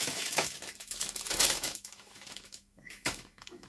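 Crinkling of the thin plastic bags holding a model kit's sprues as they are handled. The rustle is loudest in the first two seconds, then eases off with one more brief crackle near the end.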